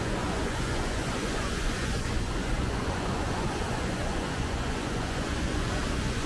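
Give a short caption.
Loud, steady rush of a raging white-water river in a gorge.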